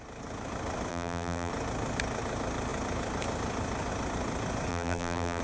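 Steady outdoor background noise with a heavy low rumble, fading in over the first second, with faint clicks about two and three and a half seconds in.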